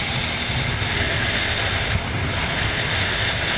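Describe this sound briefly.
Motorcycle cruising at highway speed: a steady rush of wind over the onboard microphone, with the engine's even drone underneath.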